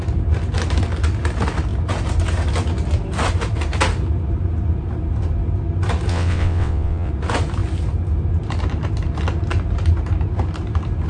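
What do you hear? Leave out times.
Plastic snack bags of apple chips crinkling and rustling in irregular bursts as they are lifted out of a basket and handled, over a steady low hum.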